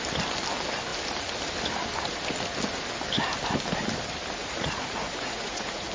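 Steady rain, an even hiss dotted with scattered individual drop ticks.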